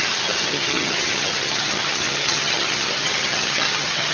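Steady rain-like hiss of water circulating and splashing in large saltwater reef aquariums, with a faint low hum underneath.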